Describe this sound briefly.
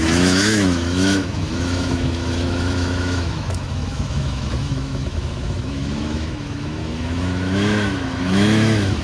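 Historic rally cars, among them early Porsches, driven hard past one after another on a dirt stage, engines revving up and dropping back again and again with each gear change and lift off the throttle.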